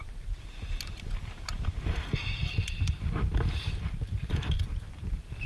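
Metal carabiners and a cable pulley on a climbing harness clicking and clanking against a steel safety cable as they are handled and clipped. There are several sharp clicks, spaced irregularly, over a low rumble.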